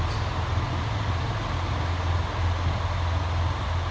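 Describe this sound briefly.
Diesel limited-express railcars pulling out of the station, their engines running with a deep, steady rumble.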